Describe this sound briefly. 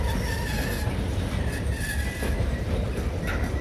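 Freight train of bogie tank wagons rolling past, with a steady low rumble and the repeated clicks of wheels over rail joints.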